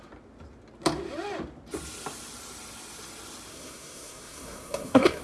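Kitchen tap turned on about one and a half seconds in, water running steadily into the sink, with a sharp clatter near the end.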